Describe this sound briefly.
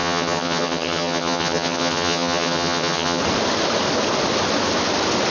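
Shallow creek water flowing, a steady rushing noise.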